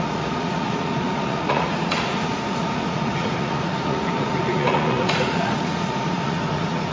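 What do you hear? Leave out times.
Hand-cranked flywheel meat slicer cutting cured ham.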